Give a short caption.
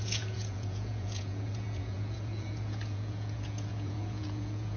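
Steady low hum, with scattered crisp crackles and rustles as fingers handle a papadum and the plastic-lined wrapping of a nasi kandar packet.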